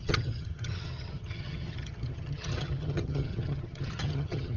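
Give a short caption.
Wind rushing over a handlebar camera's microphone as a mountain bike is ridden fast along a dry dirt trail, a steady low rumble. Frequent clicks and knocks come from the bike rattling over the rough ground.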